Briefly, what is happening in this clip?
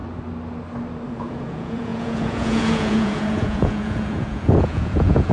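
A light crane-tray truck drives past close by.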